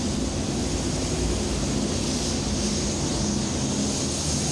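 Automotive paint spray gun hissing steadily as it lays an even final coat of Cromax Pro waterborne basecoat.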